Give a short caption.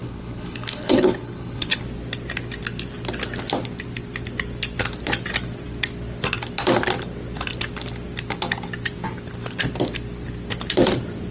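Utility knife blade cutting and shaving dry, crumbly recycled soap: irregular crisp crunches and crackles as the soap breaks and crumbles under the blade. A faint steady low hum runs underneath.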